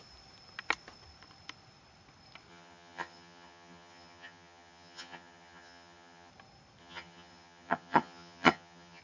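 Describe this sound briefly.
Light knocks and taps of a wooden tray and raw quails being set down and shifted on a wooden board: about a dozen scattered sharp taps.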